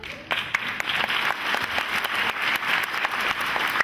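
Audience applauding: dense hand clapping that starts about half a second in and keeps up at a steady level.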